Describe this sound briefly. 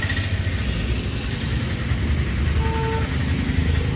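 A vehicle engine running steadily.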